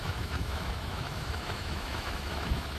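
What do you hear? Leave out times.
Skis sliding and scraping over groomed piste snow in a steady hiss.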